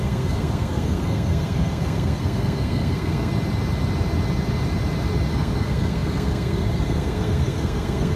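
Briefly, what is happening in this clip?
Jet airliner's turbofan engines and airflow heard from inside the passenger cabin during the climb after takeoff: a steady low rumble with a thin, steady high whine above it.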